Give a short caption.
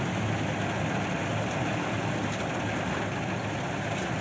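Steady, loud engine-like machine drone that runs on evenly without pauses or changes.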